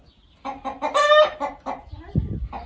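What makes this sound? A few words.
chicken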